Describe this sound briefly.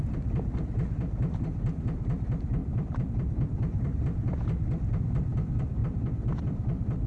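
Fishing boat's engine running steadily at a constant speed: a loud, even low-pitched drone with a fast pulsing beat.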